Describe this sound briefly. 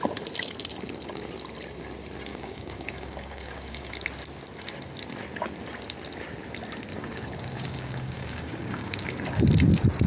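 Water gushing from a garden hose onto a carpet, a steady splashing hiss.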